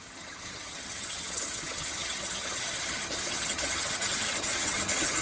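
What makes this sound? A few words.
water tap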